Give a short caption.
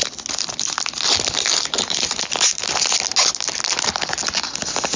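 Foil trading-card pack torn open by hand.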